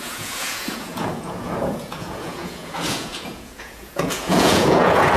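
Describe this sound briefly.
Handling noise from a hard plastic drum case being opened and rummaged through.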